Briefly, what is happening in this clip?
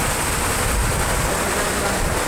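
Water and air spraying hard out of the vent head of ballast water tank 3 in a steady, loud rushing hiss. The tank has been pumped full and is overflowing through its vent during a pressure test.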